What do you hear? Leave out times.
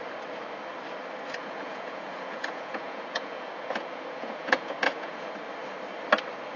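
Irregular light clicks and taps of hands handling a car speaker, screws and the plastic roof lining while the speaker is fitted into a loader cab's ceiling, over a faint steady hiss.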